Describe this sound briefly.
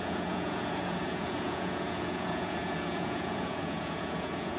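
Tractor engine running steadily under load as the tractor drags a levelling board through a flooded paddy on iron cage wheels, fading slightly as it moves away.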